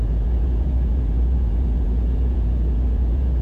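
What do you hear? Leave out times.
Steady in-flight cabin noise of an Embraer 190SR's General Electric CF34 turbofans and airflow, heard inside the cabin by the wing, with a deep constant rumble under an even rush and a faint steady high whine.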